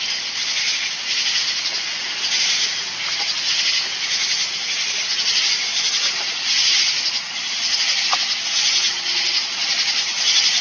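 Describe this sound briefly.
Chorus of night insects.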